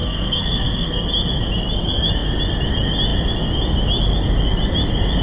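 Night-time outdoor ambience: insects chirring in a steady high-pitched band over a low rumble, which grows slightly louder.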